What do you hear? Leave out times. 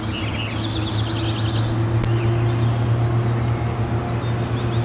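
Sport Quad with 14-inch props heard from the ground as it descends to land.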